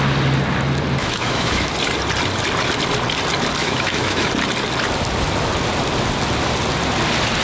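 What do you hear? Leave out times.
Heavy rain falling on wet pavement, with water pouring from a drainpipe outlet.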